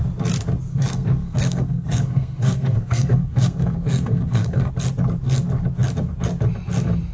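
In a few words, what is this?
ratchet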